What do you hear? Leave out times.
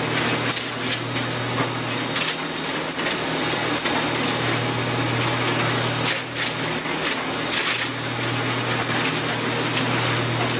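Doppstadt AK-430 wood shredder running under load: a steady machine drone with dense crunching and scattered sharp cracks of wood being shredded.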